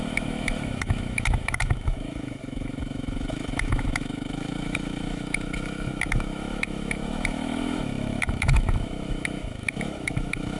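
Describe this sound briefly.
Enduro dirt bike engine running under way, its pitch rising and falling as the throttle is worked over rough ground. Frequent sharp knocks and rattles sound through it.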